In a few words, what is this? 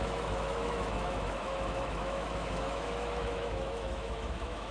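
engine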